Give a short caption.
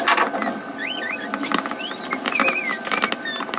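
A knife cutting through the crisp baked cheese crust of a pan pizza: irregular crunching, scraping and small clicks as the blade goes through and taps the metal tray, over a faint steady hum.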